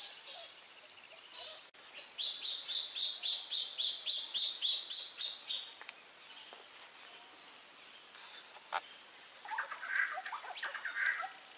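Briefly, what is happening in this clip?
Steady, high-pitched drone of insects.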